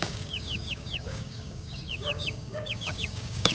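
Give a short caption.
Young chickens peeping: short, high, falling chirps in quick runs of three or four, repeated through most of the stretch. A few sharp knocks break in.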